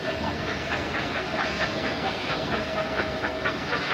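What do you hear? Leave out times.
Narrow-gauge steam locomotive working upgrade.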